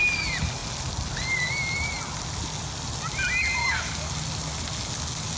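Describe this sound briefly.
Steady spray of a splash pad fountain.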